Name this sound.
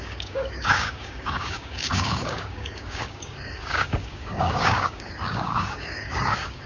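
dog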